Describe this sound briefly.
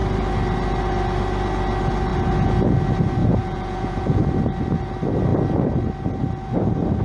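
The 1996 Ford F8000's Cummins ISC 8.3-litre six-cylinder turbo diesel running steadily, with a steady whine over the engine note.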